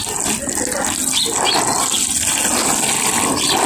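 Water showering steadily from a plastic watering can's rose onto loose soil in black plastic nursery bags.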